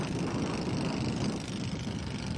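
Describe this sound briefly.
Air-cooled engine of a surface-drive mud motor running under load, pushing a jon boat through shallow mud and water.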